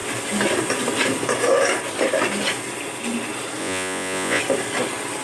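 A steel spoon stirs and scrapes a thick, frying spice paste around an aluminium pot, with repeated short clinks and scrapes over a light sizzle.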